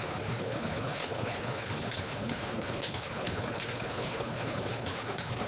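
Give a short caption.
A hand hammer striking a steel tool set on a hot forging in a die.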